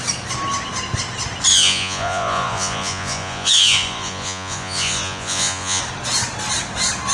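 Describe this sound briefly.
Northern flicker nestlings begging.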